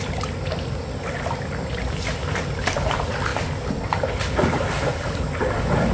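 Irregular splashing and sloshing of legs wading through shallow stream water, with a faint steady water noise underneath.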